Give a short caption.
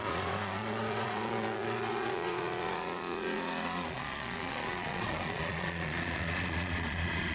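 Ford Shelby GT500's supercharged V8 revving under load on a chassis dyno.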